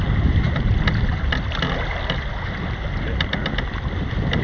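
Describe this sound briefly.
Strong wind buffeting the microphone over the steady rush of water along a small sailboat's hull as it sails in a 15–20 mph breeze.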